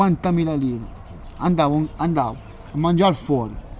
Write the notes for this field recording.
Ogni giorno i ragazzi della borgata si ritrovano alle panchine davanti al campo da calcetto. Più o meno a qualsiasi ora c'è qualcuno. Parlano, discutono, ridono, commentano i fatti della borgata e quello che succede nel mondo e nella loro vita.